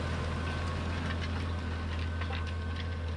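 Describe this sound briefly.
2009 Valtra T151's 6.6-litre six-cylinder diesel engine running at a steady speed with a deep, even hum.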